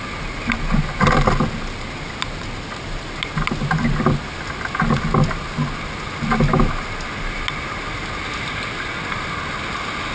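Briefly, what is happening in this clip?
A house sparrow pecking at seed and a fat ball inside a wooden feeder: irregular sharp beak taps and dull knocks on the wood, coming in scattered clusters.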